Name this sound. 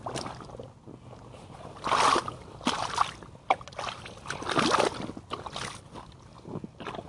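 mud splashing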